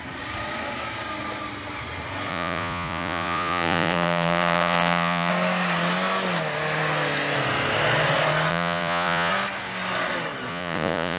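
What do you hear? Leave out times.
Suzuki Samurai's engine revving up and falling back again and again as it crawls over sand mounds.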